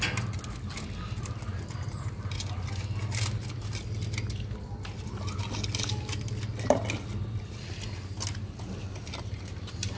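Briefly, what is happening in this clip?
Puppies suckling at their mother's teats: a dense run of small wet sucking and smacking clicks, with a few brief pitched squeaks among them, over a low steady hum.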